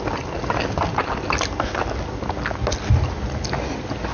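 Close-up eating sounds: a person chewing food, with irregular wet clicks and crackles from the mouth. A soft low bump comes about three seconds in.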